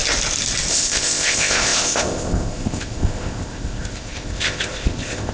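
Grilled cheese sandwiches sizzling on a hot electric contact grill. The sizzle stops about two seconds in as they are lifted off, followed by a few light clicks of utensils on a plate.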